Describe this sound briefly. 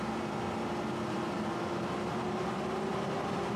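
Motorhome engine and road noise heard from inside the cab while driving through a highway tunnel: a steady drone with a low hum and a faint tone drifting slowly in pitch.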